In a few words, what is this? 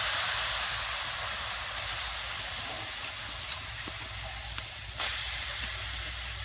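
sizzling fat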